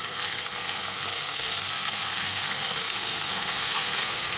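Small pieces of boiled beef trotter meat sizzling steadily as they fry in oil with garlic-ginger paste and whole garam masala.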